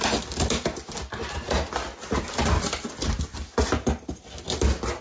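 Scissors cutting through packing tape on a cardboard box and the flaps being pulled open: irregular scraping, rustling and crackling of cardboard and tape with short knocks, the sharpest knock near the end.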